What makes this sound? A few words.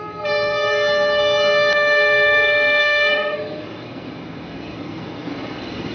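train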